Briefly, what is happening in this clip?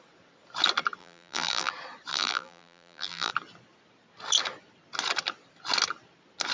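Plastic Happy Meal action figure's gimmick worked over and over by hand.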